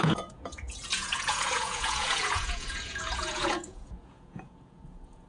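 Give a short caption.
Garlic cloves dropped one by one into a small plastic garlic chopper cup, a series of sharp knocks.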